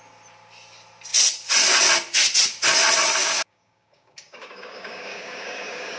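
Metal lathe running with its tool cutting a welded steel spindle housing. After a low motor hum, the cut comes in several loud noisy bursts over about two seconds, drops out for under a second, then settles into a steady cutting noise that builds toward the end.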